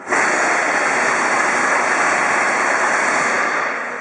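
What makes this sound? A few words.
air blow gun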